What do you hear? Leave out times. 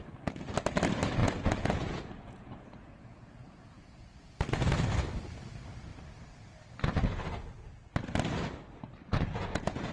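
Aerial fireworks display: volleys of shell bursts and crackling come in dense clusters.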